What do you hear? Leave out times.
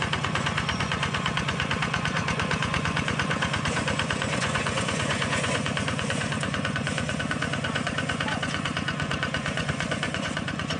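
Single-cylinder diesel engine of a Kubota walk-behind two-wheel tractor, chugging steadily under load while pulling a plough through dry soil.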